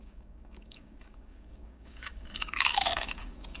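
A crisp snack chip bitten and crunched close to a microphone: a few faint crackles, then one loud, bright crunch about three seconds in.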